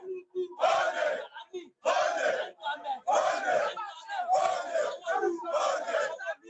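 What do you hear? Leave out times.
Protest chant.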